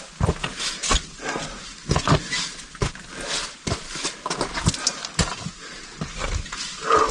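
Irregular footsteps and scuffs of a person hiking over rock and brush, with a short grunt-like breath near the end.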